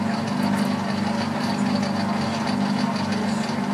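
Boxford lathe running steadily under power during screw-cutting of a 1.75 mm metric thread, with a steady hum and a faint high whine from the drive and change-gear train.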